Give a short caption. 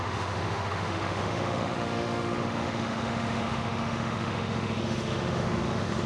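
PT-17 Stearman's Continental seven-cylinder radial engine and propeller running at nearly full throttle, holding the tail off the ground while the biplane pivots on its main wheels.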